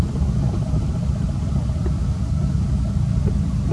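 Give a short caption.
A steady low rumble with a few short sharp clicks.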